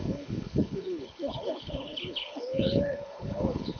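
Outdoor ambience of birds chirping and calling, with indistinct voices of people in the background.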